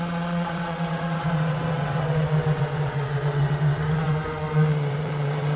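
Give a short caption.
iFlight Titan DC5 FPV quadcopter's brushless motors and propellers whining, heard through the drone's own onboard recorder.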